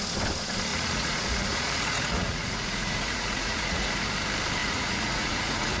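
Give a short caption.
VAZ-2109 engine running while the car drives, heard from inside the engine bay: a loud, steady mechanical din whose note shifts now and then with engine speed.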